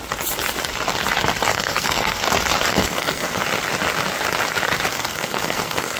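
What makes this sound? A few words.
rain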